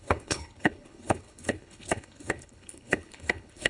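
Kitchen knife slicing through carrot onto a wooden chopping board in an even rhythm, about ten sharp strokes at roughly two and a half a second.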